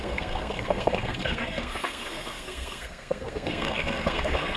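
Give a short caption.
A scuba diver's regulator breathing heard underwater.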